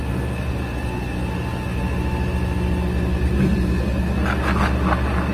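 Countertop blender running steadily, its motor whirring as it purees a thick green salsa with cilantro into a vortex.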